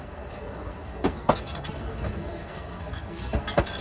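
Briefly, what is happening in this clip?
Narrow-gauge railway coach rolling along the track.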